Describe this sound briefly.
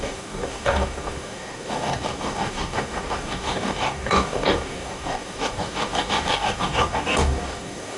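Kitchen knife sawing back and forth through a whole pineapple to cut off its top, in three spells of quick, rhythmic strokes through the tough skin and flesh. A few sharp clicks stand out among the strokes.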